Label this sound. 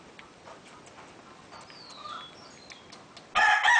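rooster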